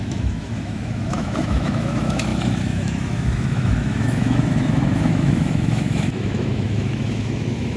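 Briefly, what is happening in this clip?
Road traffic, mainly motorcycles and cars, passing along the road at a level crossing as a steady, swelling and fading rumble.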